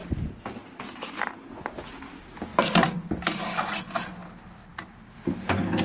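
Aluminum meal-kit trays clattering and knocking as they are handled and set into a countertop oven. The knocks come in a few short clusters, the busiest about two and a half seconds in and again near the end.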